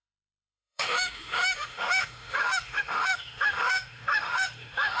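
Geese honking in a rapid series of about a dozen calls, two or three a second, starting about a second in and cutting off abruptly.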